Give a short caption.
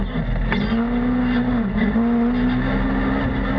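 Polaris RZR XP 1000's parallel-twin engine at racing speed, heard from inside the open cab: held at high revs under throttle, its pitch dropping sharply and climbing back again about a dozen times as the throttle is lifted and reapplied.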